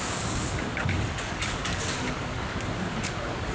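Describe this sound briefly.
Steady rushing background noise.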